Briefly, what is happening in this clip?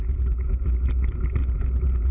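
Mountain bike riding as heard through a GoPro in its waterproof housing: a steady low rumble of wind and vibration over tyre noise.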